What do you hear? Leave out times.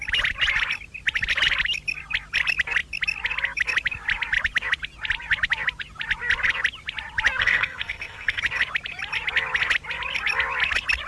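Quail calling over and over.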